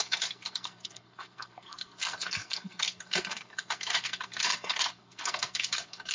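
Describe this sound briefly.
Plastic trading card pack wrapper crinkling as it is torn open and the cards inside are handled, in short bursts of crackling.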